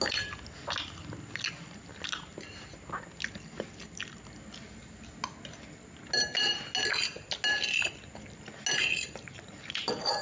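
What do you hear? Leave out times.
Metal cutlery clinking and scraping against a plate in short clattering bursts separated by quiet pauses, with chewing of crispy fried chicken and noodles between them.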